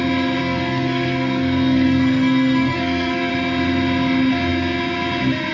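Electric guitar through an amplifier, sustained chords held and ringing with a steady drone-like tone. The chord changes about two and a half seconds in and again a few times near the end.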